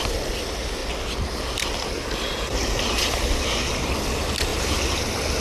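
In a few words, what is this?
wind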